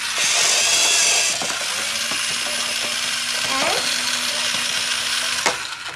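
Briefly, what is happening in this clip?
Battery-powered toy power tool from a kids' construction playset whirring steadily.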